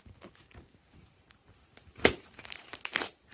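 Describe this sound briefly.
Hands squeezing, stretching and folding glossy slime: irregular wet crackles and sharp popping clicks as air pockets in the slime burst.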